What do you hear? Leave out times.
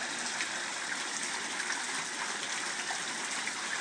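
Water running and splashing off a six-foot waterwheel: a steady rush with many small splashes and drips.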